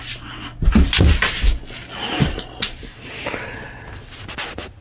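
A boxer dog sniffing and snuffling at the floor, with claws clicking on laminate and a loud thump about a second in.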